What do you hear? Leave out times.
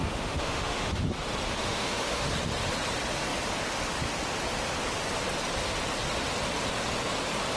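Rough sea surf breaking and foaming over rocks in a steady wash of noise.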